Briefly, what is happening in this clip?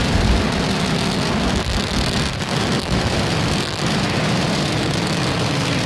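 Starship SN8's three Raptor rocket engines firing during ascent: a steady, loud rushing roar with a deep, fluctuating rumble underneath.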